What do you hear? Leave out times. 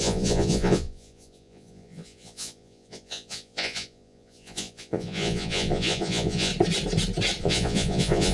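Metal hand plane cutting shavings off a beech block in runs of quick, rasping strokes, four runs in all. Between runs come light knocks and clicks as the wood and tools are handled.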